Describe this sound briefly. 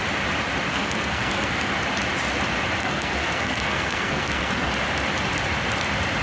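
Steady rain falling, an even hiss.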